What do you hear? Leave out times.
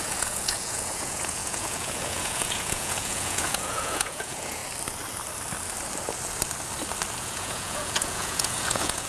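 Beef sirloin slices sizzling steadily on a hot cast-iron cauldron-lid griddle. Sharp metallic clicks of tongs and kitchen scissors come here and there as the meat is turned and cut.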